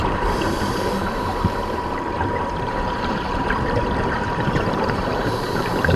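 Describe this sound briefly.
Scuba diver breathing through a regulator underwater.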